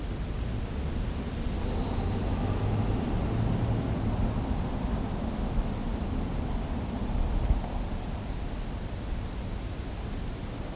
Kirch San Martino, Durchgang und Gehen
22 July 2011, 11:55